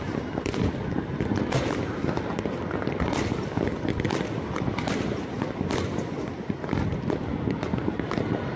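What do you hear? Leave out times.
Many fireworks and firecrackers going off at once across a city.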